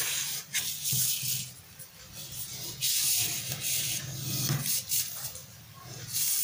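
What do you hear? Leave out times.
Paper being folded and creased by hand against a wooden tabletop: irregular rubbing and rustling strokes with a few sharp taps, over a low steady hum.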